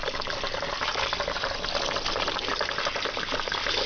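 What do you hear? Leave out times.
Diesel fuel pouring in a steady splashing stream from a plastic fuel jug into a plastic tub over greasy drive chains and sprockets.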